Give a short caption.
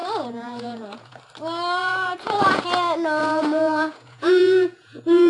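A young girl singing without clear words, her voice sliding and bending in pitch.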